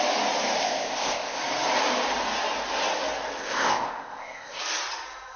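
Wide steel spatula scraping tile adhesive across a concrete floor in several long strokes.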